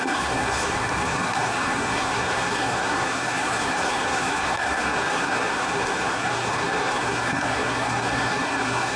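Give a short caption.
Potato chunks frying in oil in a non-stick pan: a steady sizzle over a steady hum from the induction cooktop, with a few sharp taps.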